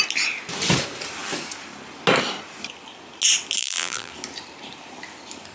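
Utensils clinking and tapping against dishes: several separate sharp clinks and a brief scrape, the loudest two about three and three and a half seconds in.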